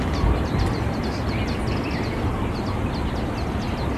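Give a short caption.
Outdoor dawn ambience.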